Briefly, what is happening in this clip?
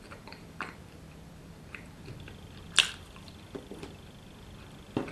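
A person biting into and chewing a bread, butter and sausage sandwich: soft mouth sounds with a few sharp smacking clicks.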